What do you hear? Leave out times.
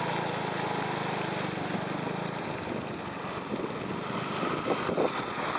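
Vehicle engine running in slow traffic.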